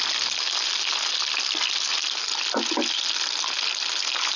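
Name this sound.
deep frying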